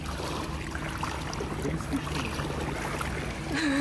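Sea water sloshing against shoreline rocks over a steady low rumble. About three and a half seconds in comes a short exclamation from a person, its pitch wavering.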